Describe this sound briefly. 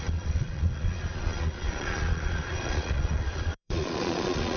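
Running jet aircraft engines: a steady low rumble.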